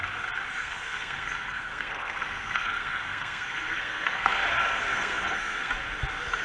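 Steady background hiss of an indoor ice rink during hockey practice, with skates and sticks on the ice, and a faint click about halfway through.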